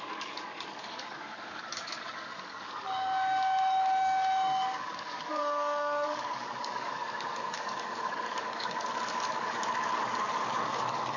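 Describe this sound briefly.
Sound decoder in a Heljan Class 45 model locomotive, playing a Legomanbiffo Class 45 diesel sound file through an EM1 speaker.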